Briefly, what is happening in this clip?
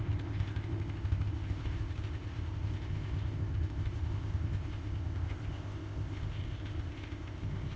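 Boat engine running steadily at low trolling speed, a constant low hum with a steady hiss of the wake over it.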